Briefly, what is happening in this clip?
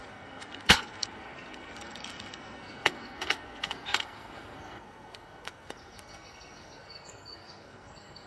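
Knocks and clinks of a small camp kettle being handled and set onto a Trangia spirit stove.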